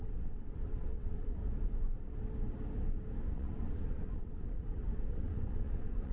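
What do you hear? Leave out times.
Double-decker bus driving, heard from on board: a steady low rumble of engine and road noise.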